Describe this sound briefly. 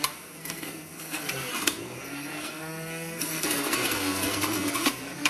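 Electric juicer running while vegetables are pushed down its feed chute with the plunger; the motor's pitch dips and recovers several times as it takes the load, with a few sharp knocks.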